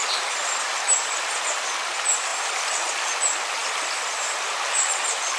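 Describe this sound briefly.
Recorded nature sounds: the steady rush of a flowing stream, with birds chirping and trilling now and then.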